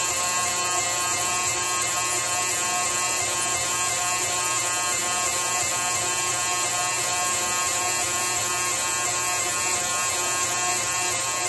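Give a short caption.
Air-powered pencil die grinder running at speed, a steady buzzing whine as its small stone grinds the jaws of a four-jaw lathe chuck true.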